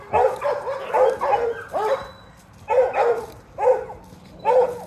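Dog barking: a quick run of about five barks, then three single barks about a second apart.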